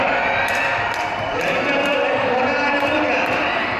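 A man's voice commentating on the race, with a few sharp clicks over it.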